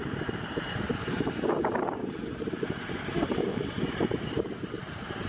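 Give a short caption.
Twin-turboprop ATR airliner's engines and propellers droning steadily as it lands, with a thin steady high whine over the drone. Wind buffets the microphone at times.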